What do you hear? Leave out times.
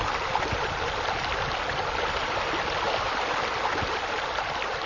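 Steady running water, a continuous rushing like a stream, with a low rumble underneath.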